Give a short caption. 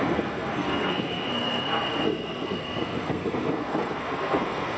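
London Underground Central Line 1992 Stock train pulling out of the platform.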